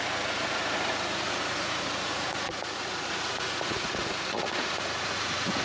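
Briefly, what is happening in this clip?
Chevy Colorado's 2.7-litre turbocharged four-cylinder idling steadily.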